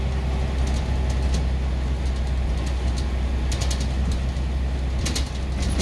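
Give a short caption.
Scania N94UB bus diesel engine running with a deep, steady drone.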